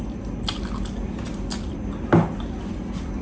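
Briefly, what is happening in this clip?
Close-up mouth sounds of a person chewing saucy pork ribs: wet squishing and smacking with scattered short clicks.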